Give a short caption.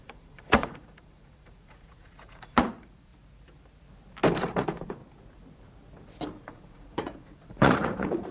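A handful of separate knocks and thuds over a quiet background.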